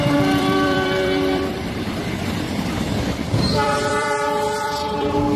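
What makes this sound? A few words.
train horn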